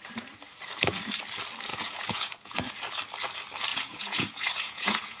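A metal spoon stirring slime in a plastic bowl, knocking and clicking against the bowl in short, irregular strokes about every half second.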